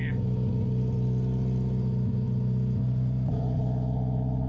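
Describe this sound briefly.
Car engine idling through an aftermarket HKS muffler.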